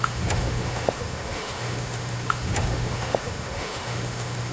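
Gently flowing river water, with a few faint clicks as a spinning rod and its line are handled.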